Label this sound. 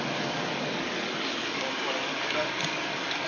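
aircraft cabin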